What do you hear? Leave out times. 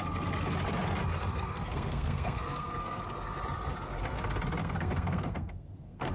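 LEGO metro train running on plastic track, its Powered Up train motor whirring with the wheels rumbling along the rails.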